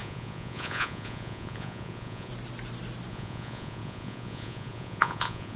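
Small laser-cut wood pieces handled and set down on a wooden tabletop: a few light clicks and scrapes, the sharpest a quick double click about five seconds in, over a steady low hum.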